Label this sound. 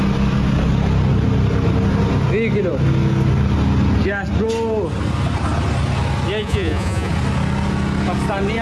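diesel engine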